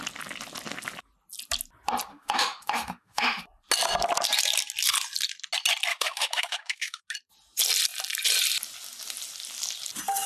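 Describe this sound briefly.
Cooking sounds in short bursts with brief pauses: minced garlic and sliced bird's-eye chillies sizzling in oil as a spatula stirs them, and utensils knocking on pots and pans.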